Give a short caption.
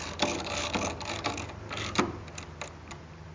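Hand-tool work on a wooden boat hull.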